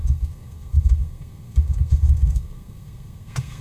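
Typing on a computer keyboard: quick runs of keystrokes that come through mostly as dull low thumps, in three short bursts that stop a little under two and a half seconds in.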